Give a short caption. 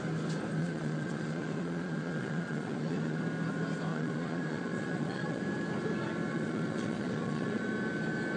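Cabin sound of a JR Shikoku 2000 series diesel express train running along the line: continuous rolling noise with the steady hum and whine of the underfloor diesel engine and transmission.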